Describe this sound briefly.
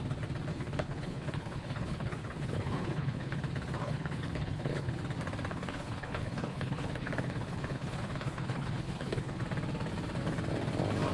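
Motorcycle engines idling in a steady low drone.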